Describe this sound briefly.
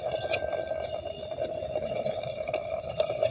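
Metal ladle clinking against an aluminium cooking pot as it stirs and scoops fish stew.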